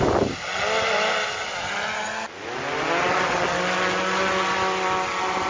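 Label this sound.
drone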